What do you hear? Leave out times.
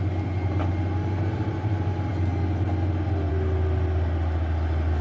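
Diesel engine of a motor grader running steadily as it works the soil.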